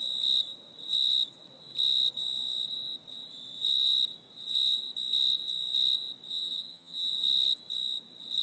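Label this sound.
cricket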